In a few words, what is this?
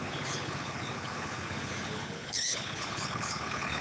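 road traffic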